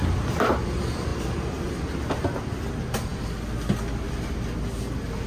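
Steady hum of an RV's rooftop air conditioners running, with a few scattered knocks and clicks. The loudest come right at the start and just before half a second in.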